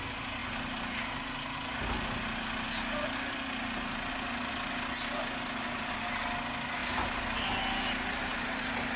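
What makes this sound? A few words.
garbage truck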